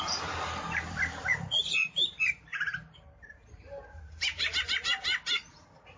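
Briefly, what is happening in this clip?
Greater green leafbird (cucak ijo) male singing.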